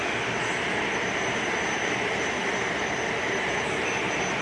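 Steady machinery drone of an offshore oil platform: an even rush with a faint thin high whine above it, not changing in level.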